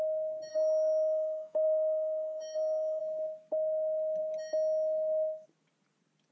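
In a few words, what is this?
car warning chime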